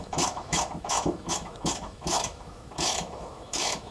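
Hand ratchet clicking in short back-and-forth strokes, about three a second at first and slowing toward the end, backing out a 13 mm heat-shield bolt.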